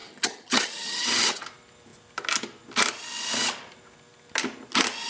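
Cordless drill/driver with a socket spinning off the three 10 mm nuts that hold the recoil starter assembly: three separate runs of a motor whine that rises in pitch, each about a second long, with short clicks between them.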